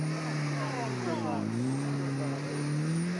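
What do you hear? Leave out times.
An open two-seater car's engine pulling up a steep, muddy trials climb.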